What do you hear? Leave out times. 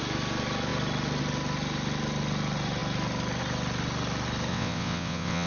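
A few knocks.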